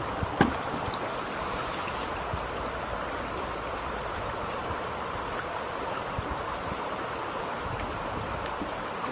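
Shallow river rippling steadily over a stony bed, with one sharp click about half a second in.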